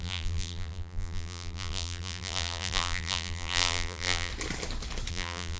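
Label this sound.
card pack wrapper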